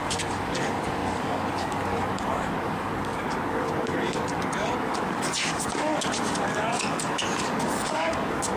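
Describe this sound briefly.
Sneakers scuffing and squeaking on a hard tennis court during quick footwork, with scattered sharp taps over a steady outdoor hiss.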